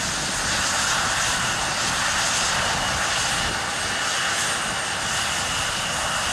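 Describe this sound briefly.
Turbofan engines of a Fuji Dream Airlines Embraer regional jet running with a steady rush.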